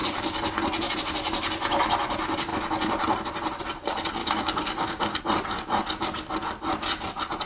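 A coin scratching the coating off a paper lottery scratchcard in rapid back-and-forth strokes.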